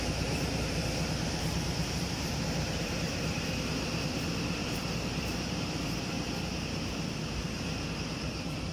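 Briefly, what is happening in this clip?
Diesel locomotive of a Pakistan Railways passenger train running at close range, a steady low rumble with held engine tones.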